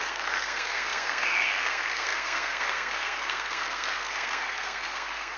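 Audience applauding in a hall. The clapping builds over the first second or two, then slowly dies away.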